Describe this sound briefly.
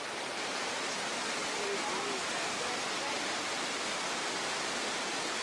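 A waterfall's falling water rushing steadily and loudly.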